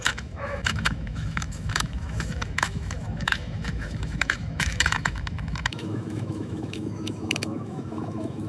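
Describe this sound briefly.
Hard plastic toy gun parts being handled and pressed together by hand: a run of sharp plastic clicks and taps.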